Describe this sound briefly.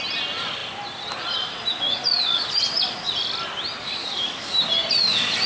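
Birds chirping over a steady background of outdoor noise.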